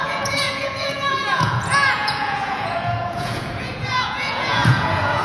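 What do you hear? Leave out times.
Basketball dribbled on a hardwood gym floor, a run of low thumps echoing in a large hall, mixed with players' and spectators' voices.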